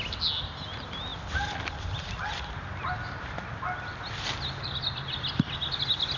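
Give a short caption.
Small birds chirping in many short, quick calls, over a steady low rumble, with a few sharp clicks.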